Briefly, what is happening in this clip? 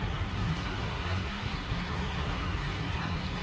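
A boat engine running steadily, a constant even drone.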